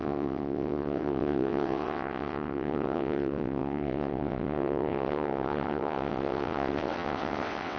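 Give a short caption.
Jet noise from an F-4 Phantom II's twin J79 turbojets as it flies low overhead. The noise holds loud and steady, with a sweeping, phasing sound as the jet passes, and it dips briefly a couple of times.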